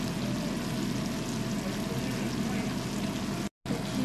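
Chicken, onions and tomatoes sizzling in oil and juices in a non-stick wok, a steady crackling hiss. The sound cuts out for a split second about three and a half seconds in.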